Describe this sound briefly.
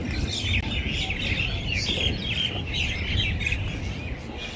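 Many small birds chirping and twittering at once: a dense chorus of quick, high chirps over a low background rumble.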